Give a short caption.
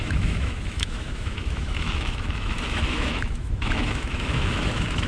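Mountain bike riding down a wet trail: a steady rush of wind over the microphone with a deep rumble of tyres and bike rattle over the rough ground.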